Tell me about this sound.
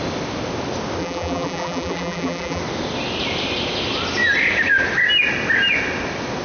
birds singing in a silent forest